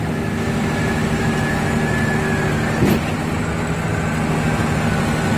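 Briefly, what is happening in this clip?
Truck-mounted concrete boom pump running.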